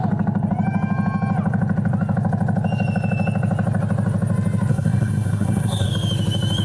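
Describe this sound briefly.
Soundtrack of a dance routine played loud over a TV studio's sound system: a heavy steady low drone with a fast even pulse, and short gliding tones above it now and then.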